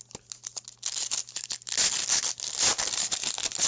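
Foil wrapper of a Black Diamond hockey card pack being torn open and crinkled by hand. A few light ticks come first, then a dense, loud crackle starting about a second in, loudest in the last two seconds.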